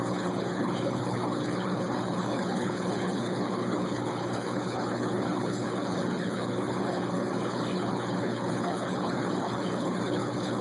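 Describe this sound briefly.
Saltwater aquarium pond's circulation equipment running: a steady hum of pumps over the constant rush of moving water.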